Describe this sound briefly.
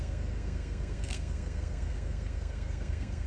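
Car driving, a steady low engine and road rumble, with a few sharp clicks or rattles at irregular moments.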